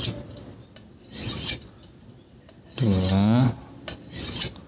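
Steel blade of a Drita Turkish slaughter knife drawn along an old metal file used as a sharpening rod: three short scraping strokes about a second and a half to three seconds apart, honing the unsharpened factory edge.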